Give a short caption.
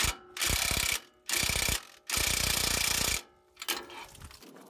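Ratchet wrench clicking in runs as the lower shock-mount bolt is turned and tightened.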